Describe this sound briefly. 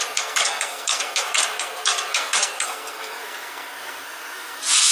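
C58 steam locomotive at a standstill.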